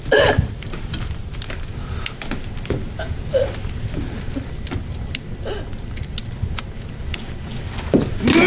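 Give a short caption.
Film soundtrack with two loud sudden hits.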